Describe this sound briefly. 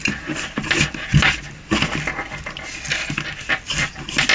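Hands packing a network cable and small accessories into a mesh drawstring pouch.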